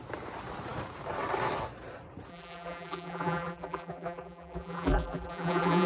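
Cardboard box flaps and packaging being handled: rustling and scraping of cardboard, with one sharp thump about five seconds in.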